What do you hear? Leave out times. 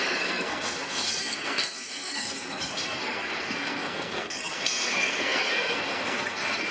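Double-stack intermodal freight train's well cars rolling past close by, steel wheels squealing high over the rumble of the cars.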